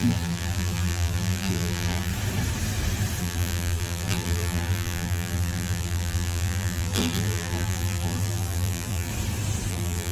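Sweet corn kernels sizzling steadily in hot oil in a steel kadai as they are scooped out with a slotted spoon, fried golden brown. A few light metal clinks from the spoon against the pan and wire strainer.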